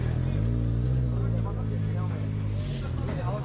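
An engine running steadily with a low drone that steps up slightly about half a second in, with voices in the background.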